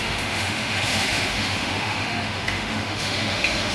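Soft, steady sizzle and simmer of carrots and spring onions cooking in butter in a frying pan, with a ladleful of vegetable broth poured into the pan near the end.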